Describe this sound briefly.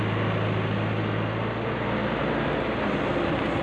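John Deere excavator's diesel engine running under load as the bucket digs a trench, lifts soil and swings.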